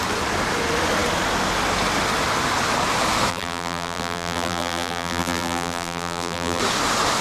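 Tram running along the track: a steady rumble of wheels on rails and running gear, growing louder about four seconds in, then easing off.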